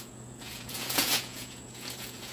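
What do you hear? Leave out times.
Clear plastic wrapping crinkling and rustling in irregular bursts as it is cut open and pulled off a polycarbonate table.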